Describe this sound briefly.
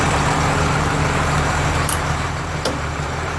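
Turbo diesel engine of a 1995 International 4700 truck, an International DT466 7.6-litre inline-six, running steadily, mostly at idle.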